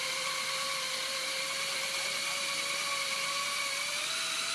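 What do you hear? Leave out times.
ISF 610 plate edge beveling milling machine running with a steady high whine.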